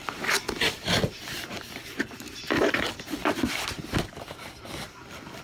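Cardboard shipping box being handled close to the microphone: irregular knocks, scrapes and rustles as it is lifted and turned, busiest about two and a half to three and a half seconds in.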